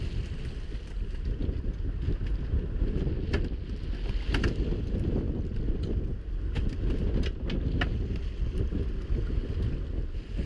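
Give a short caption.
Wind buffeting the microphone on a boat at sea, a steady low rumble that swells and dips, with scattered light clicks and knocks.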